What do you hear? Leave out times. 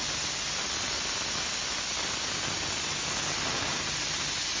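Steam jetting from the spray gun of a steam car-wash machine.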